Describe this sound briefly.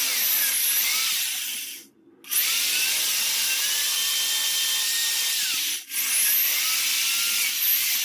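Electric saw cutting pine.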